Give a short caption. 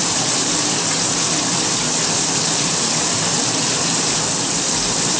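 Kenmore 800 Series top-load washer with water rushing into the tub, a steady even gush that sounds like the machine filling.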